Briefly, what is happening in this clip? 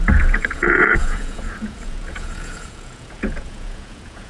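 Water slapping against a fishing kayak's hull.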